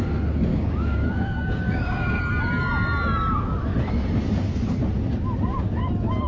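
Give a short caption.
On-ride sound of the Wipeout roller coaster, a Vekoma Boomerang, from the front row: a loud, steady rumble of the train with wind on the microphone, and high wavering cries from the riders above it.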